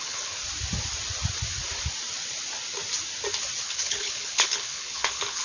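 Footsteps crunching and crackling on dry fallen bamboo leaves, with a few soft thuds early and sharp crackles in the second half, over a steady hiss.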